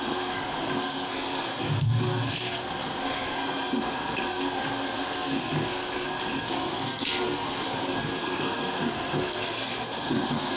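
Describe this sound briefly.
Bathroom sink tap running steadily while the face is rinsed by hand.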